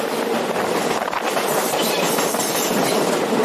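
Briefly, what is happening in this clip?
New York City Subway A train running at speed on open track: a steady wheel-on-rail noise with occasional clacks as the wheels pass rail joints.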